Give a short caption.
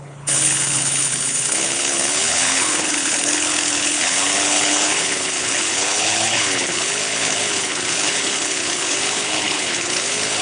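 Small petrol engine of a lure-coursing machine, revved up and down over and over as the lure is pulled ahead of the running dogs.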